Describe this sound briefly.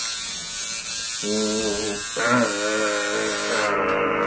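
Coil tattoo machine buzzing steadily.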